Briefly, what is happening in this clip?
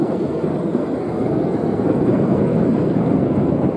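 Steady rushing noise of wind buffeting the microphone, without any engine tone.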